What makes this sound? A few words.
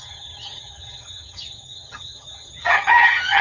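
rooster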